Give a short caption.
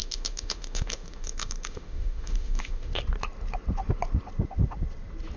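Close-miked wet mouth sounds.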